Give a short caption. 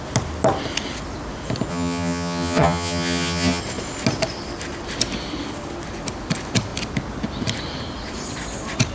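Scattered small clicks and taps of a screwdriver on the screws and metal body of a small Walbro chainsaw carburettor being unscrewed, irregular and light.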